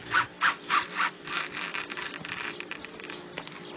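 Baitcasting reel being cranked to wind in line: a rhythmic scraping whirr about three strokes a second. About a second and a half in the strokes quicken into a dense run, then fade near the end.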